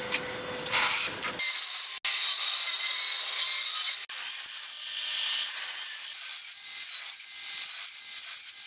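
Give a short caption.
Table saw blade cutting a series of closely spaced kerfs across a hardwood board, pass after pass.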